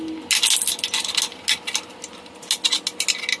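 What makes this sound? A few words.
hand tools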